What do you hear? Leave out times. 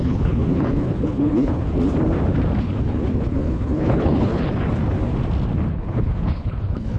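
Off-road enduro motorcycle engine running as the bike is ridden along a trail, its revs rising and falling.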